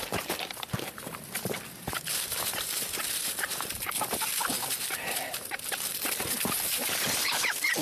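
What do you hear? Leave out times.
Chickens clucking.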